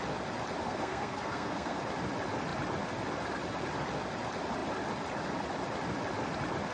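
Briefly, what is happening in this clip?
Forest stream rushing over boulders, a steady rush of water whose tone shifts abruptly several times.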